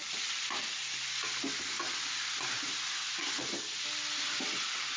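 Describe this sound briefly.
Sliced bamboo shoots frying in a metal wok with a steady hiss.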